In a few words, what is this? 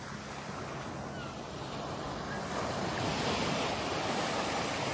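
ocean waves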